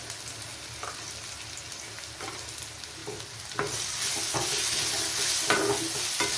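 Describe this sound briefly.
Sliced onions and coriander powder frying in hot oil in a non-stick kadai, sizzling, while a steel spatula stirs and scrapes them, clicking and knocking against the pan.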